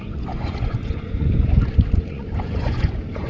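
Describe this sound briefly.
Shallow water splashing and sloshing as hands work down in a flooded rice paddy and legs wade through it.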